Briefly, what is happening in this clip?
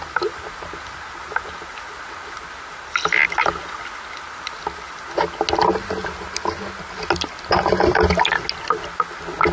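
Water splashing and sloshing around a half-submerged camera as a swimmer moves at the surface, in irregular bursts.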